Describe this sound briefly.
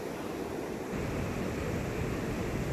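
Rushing water of a stream swollen by typhoon rain, a loud, steady roar of flowing water. Its level and tone shift abruptly several times.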